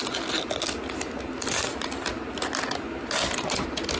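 Foil wrapper of a hockey card pack crinkling in the hands as it is peeled open and the cards are pulled out, in irregular crackles, the loudest a little over three seconds in.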